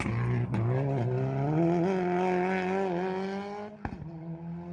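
Rally car engine at high revs on a gravel stage. It climbs in pitch about a second in and holds high and loud, then drops away to a lower, quieter note about four seconds in.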